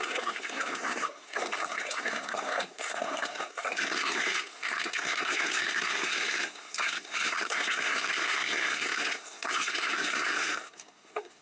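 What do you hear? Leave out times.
Water running and splashing.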